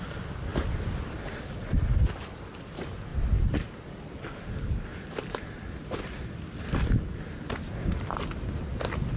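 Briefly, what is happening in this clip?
A hiker's footsteps on a dirt trail covered in dry leaves and stones.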